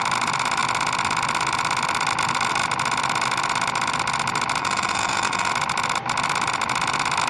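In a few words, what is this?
fan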